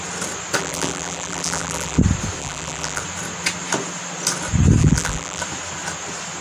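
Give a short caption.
Fabric scissors cutting through wax-print cotton fabric: scattered snips and clicks of the blades.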